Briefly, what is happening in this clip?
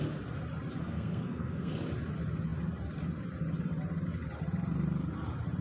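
A vehicle engine running steadily, its low hum swelling and fading slightly.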